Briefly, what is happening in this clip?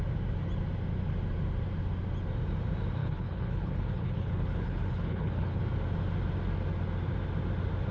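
Large Ro-Ro vehicle carrier's diesel engines running: a steady, loud low drone with an even hum at the bottom.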